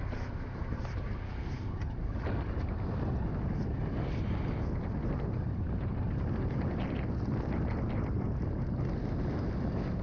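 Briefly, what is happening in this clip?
Steady wind noise buffeting the microphone, a constant low rumble, over the wash of choppy sea water.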